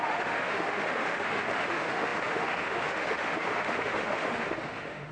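Audience applause, with a few whooping cheers over it near the start, cutting off suddenly near the end.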